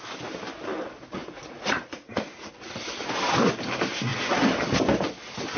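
Cardboard box being opened and handled: cardboard rubbing and scraping as the lid and packing are worked loose, with a few sharp knocks.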